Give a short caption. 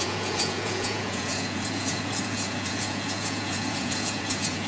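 Coffee beans rattling and clicking as they are stirred in a pan, the rattle coming in spells, over a steady low hum.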